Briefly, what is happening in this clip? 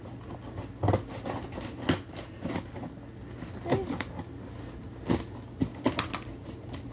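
Scissors slitting the packing tape along the top of a cardboard box, with irregular scrapes, snips and knocks of the blade and hands against the cardboard.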